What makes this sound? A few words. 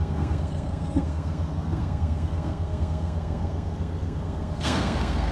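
track tamper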